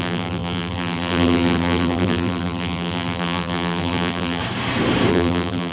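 Earthquake-simulation test rig running while it shakes a grooved-coupling pipe assembly: a steady mechanical rumble and hum with hiss, swelling about one and a half seconds in and again near five seconds.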